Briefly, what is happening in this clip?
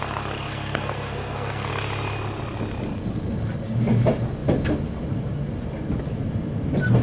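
A police helicopter's engine runs with a steady low hum.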